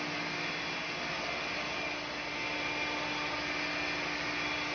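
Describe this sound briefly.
Steady drone of running engine-room machinery around a Sperre XW180 marine air compressor.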